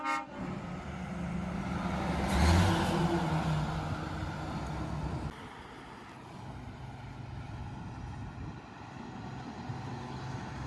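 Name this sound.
truck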